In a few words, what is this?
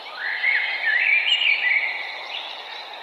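birds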